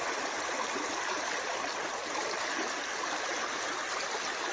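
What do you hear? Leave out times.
Fast-flowing river water rushing and churning over rocks in a shallow riffle, a steady, even rush.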